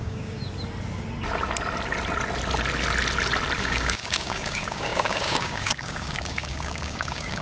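A kadai of chicken and potato curry simmering, bubbling with many small crackles, starting about one and a half seconds in.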